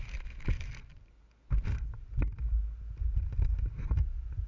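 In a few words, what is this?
quadcopter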